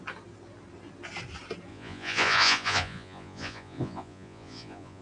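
Scattered light clicks of a computer mouse, with a short rustling hiss about two and a half seconds in that is the loudest sound.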